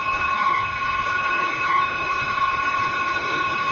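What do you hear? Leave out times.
Steady whistle at a few fixed pitches from a nitrogen flow indicator, showing nitrogen is flowing through the refrigerant lines while they are brazed, over the hiss of a brazing torch flame.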